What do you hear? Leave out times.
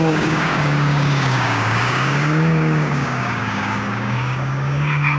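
Several cars' petrol engines revving hard and changing gear as they lap a race track, the engine note rising and dropping again and again as each car passes.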